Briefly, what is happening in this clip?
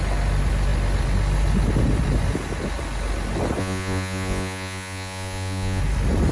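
Scania R124-420 tractor unit's 12-litre inline-six diesel engine running steadily, powering the truck-mounted HMF crane as the boom is folded down.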